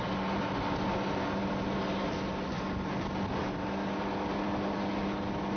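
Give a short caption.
Diesel locomotive engine running at a steady note.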